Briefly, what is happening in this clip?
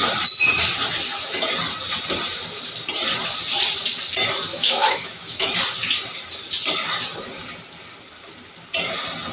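Metal spatula stirring and scraping crabs in masala in a steel wok, with repeated clinks and scrapes against the pan over the sizzle of the frying masala.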